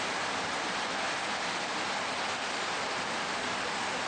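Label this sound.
hiss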